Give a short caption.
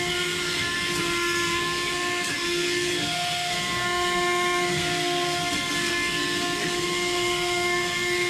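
Antweight combat robot's spinning weapon running at a steady high-pitched whine.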